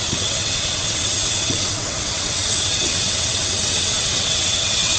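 Steady outdoor background drone with a high, even hum and a few faint ticks, rising slightly in level near the end.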